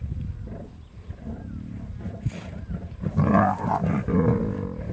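Lions growling while feeding on a buffalo carcass, with one much louder growl about three seconds in that lasts about a second and a half.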